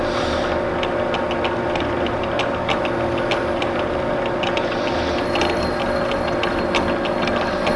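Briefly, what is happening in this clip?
Victor lathe running with a steady gear-drive hum and rapid light ticking as a radius tool cuts the Eutalloy-welded shoulder of a shaft.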